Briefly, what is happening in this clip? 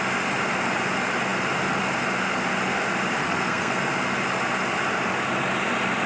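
Wood chipper driven by an electric motor, running steadily: an even, loud mechanical whirr with a constant low hum beneath it.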